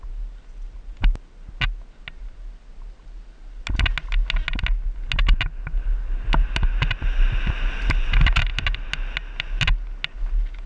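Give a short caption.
Downhill mountain bike descending a rocky dirt trail: the tyres crunch over stones and the bike rattles, with frequent sharp knocks from impacts over a steady low rumble.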